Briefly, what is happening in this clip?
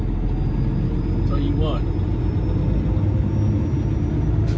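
Semi-truck diesel engine heard from inside the cab, pulling away and gathering speed.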